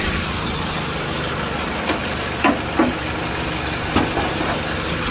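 Toyota Tarago engine idling steadily with its new air-conditioning compressor running quietly, while the bonnet is unlatched and raised: a sharp click at the start, then a few light knocks between about two and four seconds in.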